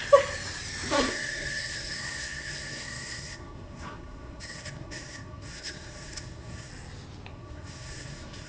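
Small clockwork motor of a wind-up bug toy whirring with a steady high buzz, then cutting off suddenly about three and a half seconds in as it runs down. Faint clicks of the toy being handled follow.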